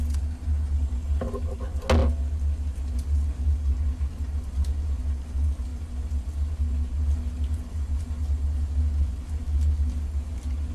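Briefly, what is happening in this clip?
Loud, steady low rumble of portable butane gas burners heating two pots of ramen. A few short, sharp snips and crinkles as sauce packets are cut open with scissors and squeezed.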